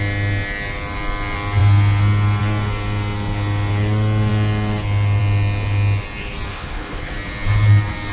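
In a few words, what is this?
hair clipper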